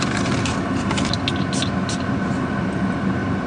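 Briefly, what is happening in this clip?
Handling of a small perfume box and bottle: scattered light clicks and rustles of packaging being opened, over the steady low hum of a car cabin.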